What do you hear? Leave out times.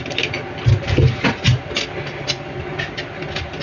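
Hand vegetable peeler scraping down a carrot in quick, repeated strokes.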